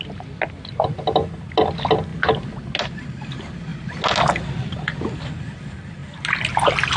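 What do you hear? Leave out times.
Scattered small clicks, taps and water drips as a just-caught small largemouth bass is handled and unhooked in an aluminium boat.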